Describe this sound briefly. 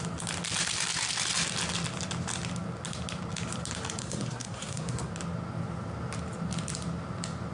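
Foil ramen seasoning packet being handled and torn open: crinkling and small clicks.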